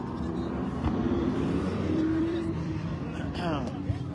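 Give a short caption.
Limited late model race car engines running around a short oval at moderate speed, a steady drone with the pitch of individual cars sliding up and down as they pass.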